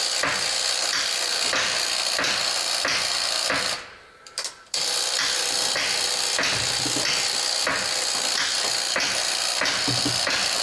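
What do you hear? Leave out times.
Mercedes OM617 five-cylinder diesel in a Unimog 404 being cranked on the starter in repeated attempts, cutting out and starting again several times, with a regular ticking through the first stretches. It does not settle into running: the engine is short of fuel, which the owner puts down to injection pump plungers that are probably stuck.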